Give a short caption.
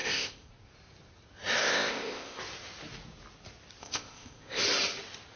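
A person's breathing: several short, noisy breaths or gasps.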